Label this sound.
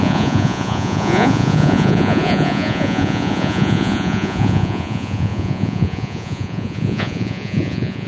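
wind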